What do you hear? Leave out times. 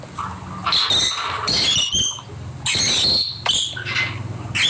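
Several rosy-faced (peach-faced) lovebirds chattering: a loud, continuous stream of rapid, high-pitched chirps and squawks.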